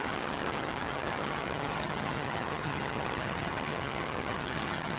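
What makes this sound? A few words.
rain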